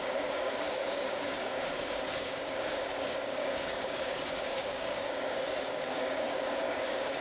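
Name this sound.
spray gun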